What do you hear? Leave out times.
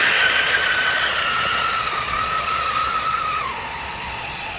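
Brushed electric motor and gears of a 1/12-scale 6x6 RC truck driving on snow.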